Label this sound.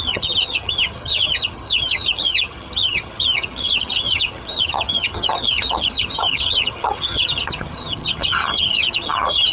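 chicken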